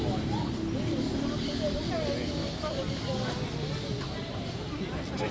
Parque de la Floresta - Parque de la Floresta (Estéreo)
People talking, nature in city and birds.
Antioquia, Colombia, 30 July 2018